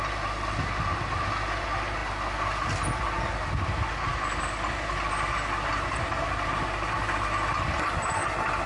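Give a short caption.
Small crawler bulldozer's diesel engine running under load while it pushes dirt and rubble, with the clatter of its steel tracks. It grows louder as the dozer comes closer.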